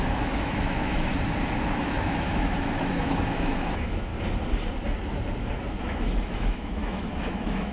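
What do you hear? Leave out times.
Electric trams running on rails.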